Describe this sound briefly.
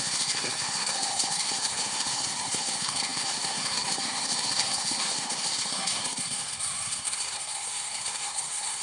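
Engine-driven rice threshing machine running steadily with a dense mechanical din.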